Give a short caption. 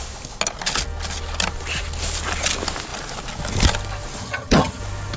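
Fishing tackle being handled at the bank: scattered small clicks and rattles.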